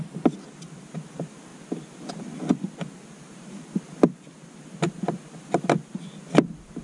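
Irregular plastic clicks and knocks from a hand working a blend door actuator into place on the plastic HVAC heater box of a 1997 Ford F-150, feeling for the shaft hole. The knocks come sparsely at first, then more often in the last three seconds.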